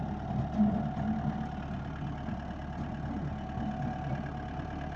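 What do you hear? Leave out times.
Tractor engine running steadily.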